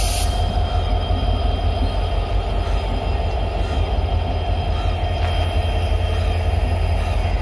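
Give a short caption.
Passenger train running along the platform: a heavy steady rumble of wheels on rail, with a thin steady squeal.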